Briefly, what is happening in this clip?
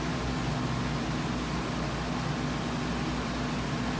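Electric floor fan running steadily: a constant rush of air with a low, even motor hum.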